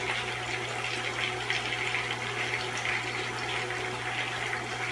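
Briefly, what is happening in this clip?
Butter and marshmallows sizzling with fine, steady crackling in a non-stick pan on a NuWave induction cooktop, over the cooktop's steady low hum.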